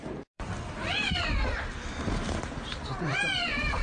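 Newborn Belgian Malinois puppies crying in a whelping box: two high cries, each rising and then falling in pitch, about a second in and again past three seconds.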